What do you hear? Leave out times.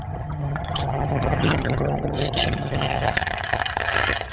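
Diver breathing inside a Kirby Morgan helmet underwater: the demand regulator hisses.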